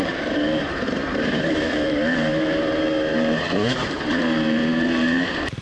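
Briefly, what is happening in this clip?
Honda CR250R single-cylinder two-stroke dirt bike engine heard from onboard, revving hard, its pitch climbing and dropping sharply several times with throttle and gear changes.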